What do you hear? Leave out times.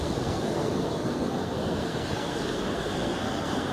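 Steady rush of sea surf on a sandy beach, with wind rumbling on the microphone.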